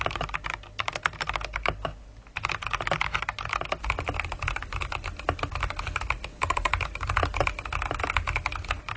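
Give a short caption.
Typing on a Skyloong GK75 keyboard with Glacier Optical Green v3 tactile switches.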